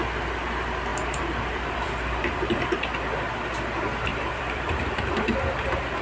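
A few scattered sharp clicks of a Chromebook's keyboard and touchpad as the page is scrolled and a short comment is typed, over a steady low hum and hiss.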